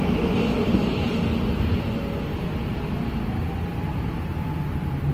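Steady low rumble of distant town traffic, slowly fading, with the siren silent between activations.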